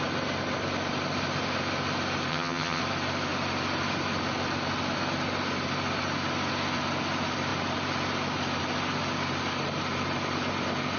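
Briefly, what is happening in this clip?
Ford 3600 tractor's three-cylinder engine running steadily at full speed on the road, heard from the driver's seat, with no change in pace.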